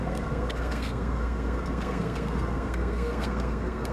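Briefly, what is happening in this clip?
A steady low rumble, with short, light scraping clicks from a hand-held Y-peeler stripping the skin off a small seckel pear.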